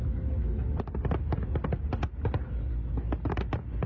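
Aerial fireworks display: rapid volleys of shell bursts, many sharp bangs coming in quick clusters about a second apart, over a steady low rumble.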